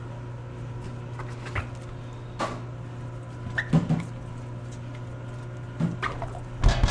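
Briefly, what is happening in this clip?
Kitchen clatter.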